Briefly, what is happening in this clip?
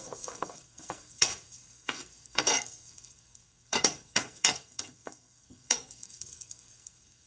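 Metal spoon scraping and clicking against a non-stick frying pan as fresh coconut pieces are stirred and dry-roasted, over a light sizzle.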